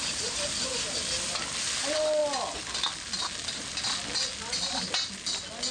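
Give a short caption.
Egg, sliced meat and garlic chives sizzling in a hot wok over a gas burner, stirred with a metal ladle.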